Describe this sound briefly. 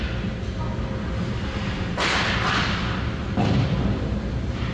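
Ice hockey play: sharp cracks and thuds of sticks, puck and boards echoing around the rink. There are four hits.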